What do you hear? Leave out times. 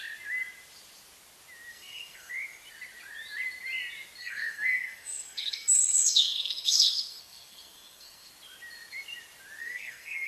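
Small songbirds chirping and singing in runs of quick, high, sliding notes.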